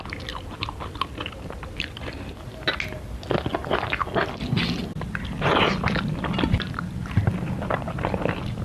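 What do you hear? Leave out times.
Close-miked eating: irregular crunching bites and chewing of a hand-eaten Bengali rice-and-curry meal.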